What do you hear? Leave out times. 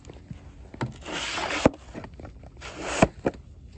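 Plastic snow shovel scraping and pushing snow across paving stones in repeated short, irregular strokes.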